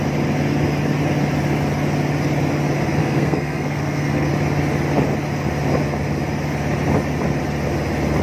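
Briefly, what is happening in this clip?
Jet boat engine running with a steady hum, under wind buffeting the microphone and rushing water.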